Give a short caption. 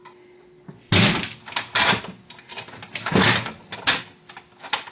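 Knocks and clunks of a 1970s–80s Bally slot machine's front cabinet being swung shut and latched.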